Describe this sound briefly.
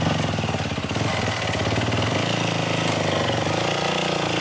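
Single-cylinder Yamaha WR trail bike engine running steadily at low revs, its pitch rising and falling a little as it pulls a dead bike on a tow rope through a muddy creek.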